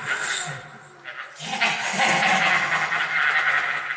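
A voice laughing, treated with effects, with a brief drop-off about a second in before the laughter resumes.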